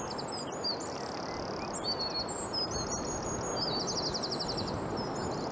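Small birds chirping, with repeated short high-pitched calls and fast trills, over a steady background hiss.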